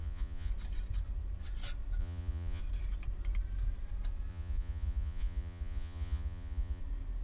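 Intermittent short scraping and rubbing sounds from hand work on metal parts of a VW Beetle front beam, about seven separate strokes, over a low steady hum.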